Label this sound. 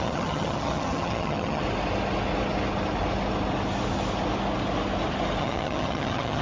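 truck engine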